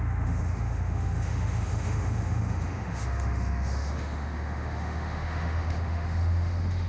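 Steady low rumble of a car's engine and road noise, heard from inside the moving car.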